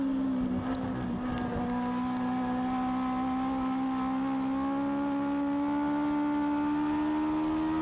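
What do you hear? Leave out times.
Legends race car's Yamaha 1250 cc four-cylinder motorcycle engine at full race pace, heard from inside the car.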